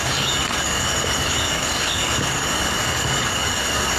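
Outdoor background heard through an old camcorder recording, with a steady hiss and thin high whine. A few faint high chirps sound near the start and again about a second in, along with a few soft clicks.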